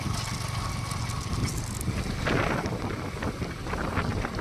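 Yamaha R15 V3 motorcycle riding along, its engine running steadily beneath heavy wind noise on the microphone, with a louder gust about halfway through.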